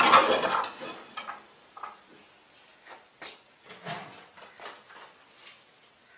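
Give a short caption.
Carrots being grated by hand on a small handheld grater.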